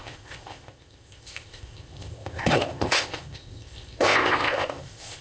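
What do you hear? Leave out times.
Wooden drawers being thrown down and smashed apart on patio slabs: a series of sharp wooden cracks and clatter.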